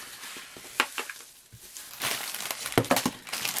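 Plastic bags of paper and ribbon craft embellishments rustling and crinkling as they are handled, with a few sharp clicks and knocks. The rustling is fuller and louder in the second half, with the loudest knock about three seconds in.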